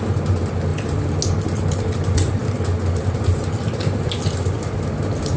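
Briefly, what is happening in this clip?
Eating sounds: wet chewing and lip smacks, with fingers picking at food on the plates, as short irregular clicks over a steady low hum.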